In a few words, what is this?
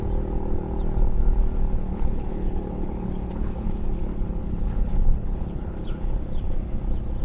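warning siren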